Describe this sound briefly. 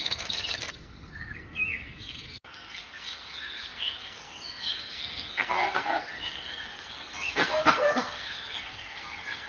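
Forest birdsong: many small birds chirping and calling throughout.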